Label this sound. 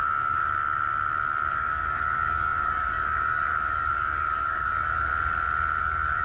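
paramotor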